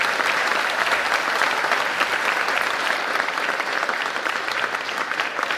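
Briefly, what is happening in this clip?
A large audience applauding.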